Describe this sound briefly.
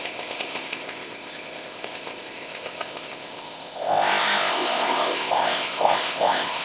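Two-stroke chainsaw idling.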